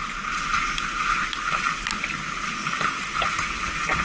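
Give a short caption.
Suzuki Jimny JB74's 1.5-litre four-cylinder engine pulling slowly over a muddy, stony off-road track, its tyres crunching and ticking on loose stones. It grows louder as it nears and passes close by.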